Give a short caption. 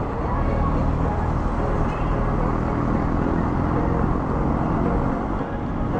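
Motorcycle riding in city traffic: a steady mix of engine, road and wind noise, with surrounding traffic.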